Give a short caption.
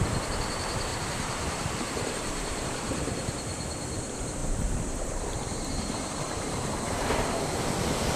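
Small waves breaking and washing up a sandy beach, surging louder and easing off again, over a steady low rumble of wind on the microphone. A faint high-pitched whistle comes and goes.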